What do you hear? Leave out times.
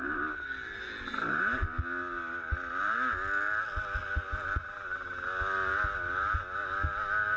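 Motocross dirt bike engine revving up and down repeatedly as the rider races around a dirt track, heard through a helmet-mounted camera with wind and low rumble buffeting the microphone.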